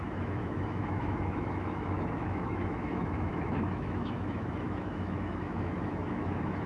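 Diesel engine of a UD boom truck running steadily, a low even hum, powering the crane's hydraulics during a lift.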